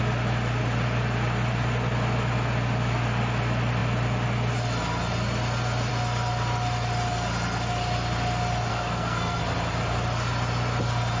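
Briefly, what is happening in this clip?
Engines of a Wood-Mizer LT40 hydraulic sawmill and EG200 board edger running at a steady drone as boards are fed through the edger. A higher whine comes and goes over the drone as the boards are cut.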